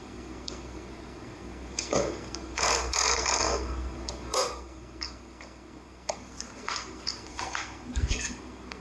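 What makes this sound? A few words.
RC transmitter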